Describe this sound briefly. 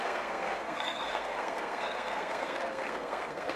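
Large studio audience applauding steadily.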